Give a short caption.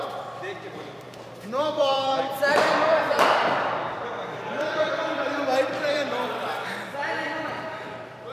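Men talking, in speech the recogniser did not write down.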